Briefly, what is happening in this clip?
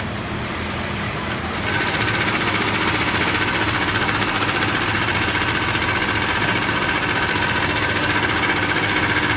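Keestar LoopSEW65 automatic loop attaching sewing machine running at speed, stitching webbing onto woven polypropylene bag fabric. It stops and starts several times, leaving a lower steady machine hum between runs.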